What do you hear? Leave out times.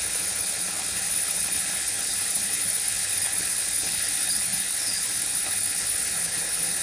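O gauge model steam tank engine and coaches running along the layout's track: a low rumble of motor and wheels under a steady hiss.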